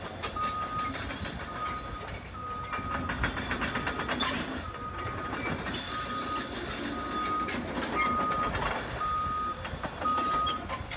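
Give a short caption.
Cat 314E L hydraulic excavator running, its diesel engine and hydraulics working as it tracks and swings.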